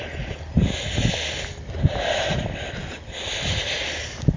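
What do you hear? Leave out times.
A walker breathing heavily while climbing a grassy slope, breath after breath, with the low thumps of footfalls and the handheld camera moving.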